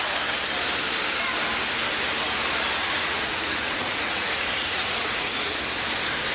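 Steady high whirring hiss of several electric radio-controlled stadium trucks racing together on a dirt track, their motors, gears and tyres running.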